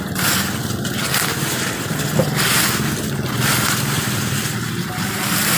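Footsteps and rustling through tall grass and brush, with a couple of sharp snaps of stems or twigs.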